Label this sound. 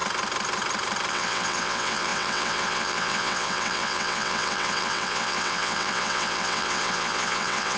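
diesel engine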